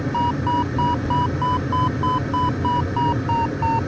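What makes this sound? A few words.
variometer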